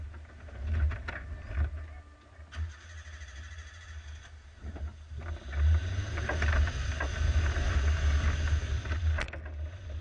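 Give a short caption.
Suzuki SJ413 4x4 driving slowly over a rough, muddy trail: a low engine and drivetrain rumble with frequent small knocks and clatters from the body and suspension.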